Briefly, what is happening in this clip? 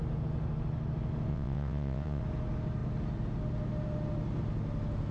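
Caterpillar C15 twin-turbo diesel engine of a semi truck pulling a heavy load at road speed, heard from inside the cab as a steady low drone. Its pitch shifts briefly a few times.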